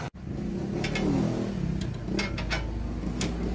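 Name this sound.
gas torch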